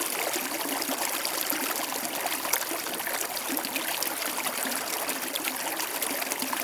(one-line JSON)
{"title": "Le Pont-de-Montvert, France - Tarn spring", "date": "2016-04-28 08:00:00", "description": "The Lozere Mounts. This is the Tarn spring, a few meters after its emergence.", "latitude": "44.42", "longitude": "3.81", "altitude": "1565", "timezone": "Europe/Paris"}